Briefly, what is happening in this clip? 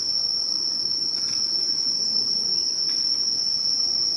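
Steady high-pitched insect chorus, one unbroken tone throughout.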